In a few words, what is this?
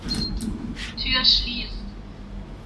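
elevator announcement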